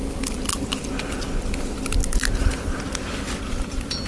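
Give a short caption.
Small dry twigs snapped by hand into kindling: scattered sharp snaps and cracks, a few in quick runs.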